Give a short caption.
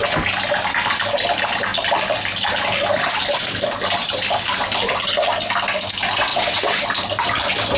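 Kitchen faucet running steadily, its water splashing over a wet cat's fur into a stainless-steel sink as the cat is rinsed.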